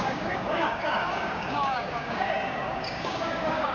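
Badminton racket strikes on a shuttlecock in a large, echoing sports hall: a few sharp hits, the clearest about three seconds in, over a steady chatter of voices.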